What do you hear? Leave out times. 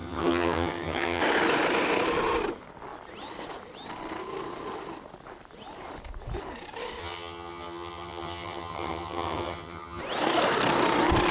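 Traxxas Slash 4x4 RC truck's electric motor whining in surges, its pitch rising and falling with the throttle, over the noise of the tyres churning through snow.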